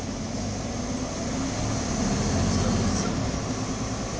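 Cabin sound of a Nova Bus LFSA articulated city bus under way: engine and drivetrain running over road rumble, swelling louder about two seconds in before easing back.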